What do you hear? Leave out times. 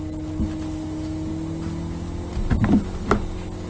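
A picture book being handled.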